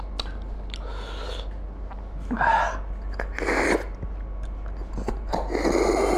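Close-miked eating of mutton curry by hand: sharp wet mouth clicks, with four breathy slurping and sucking bursts as meat is sucked off the bone, the middle two the loudest.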